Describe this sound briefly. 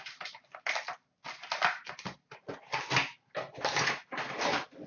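Foil wrapper of a Panini Totally Certified hockey card pack being torn open and handled, crinkling and rustling in irregular bursts.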